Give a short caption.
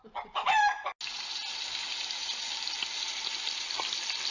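Chicken sounds, clucking and two loud crowing squawks.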